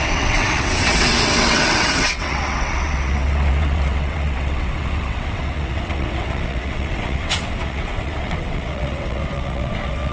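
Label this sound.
truck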